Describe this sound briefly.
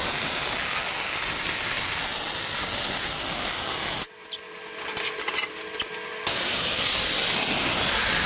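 Miller MIG welder's arc crackling and hissing on the steel plate of a small backhoe bucket. There are four long steady runs, and between them stretches of short stop-start bursts and gaps, in sped-up footage.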